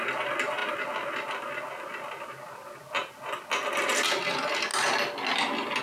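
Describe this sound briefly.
Marbles rolling and clicking through a plastic Lego-sized Hubelino-style marble run.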